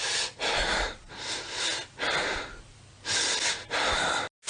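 A person breathing heavily in and out, about seven noisy breaths in quick succession with short gaps between them. A sudden loud noise cuts in right at the end.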